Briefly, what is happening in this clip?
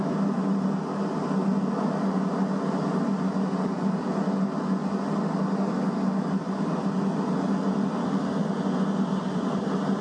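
A boat's engine droning steadily under way, heard on board as a constant low hum with no change in pitch or level.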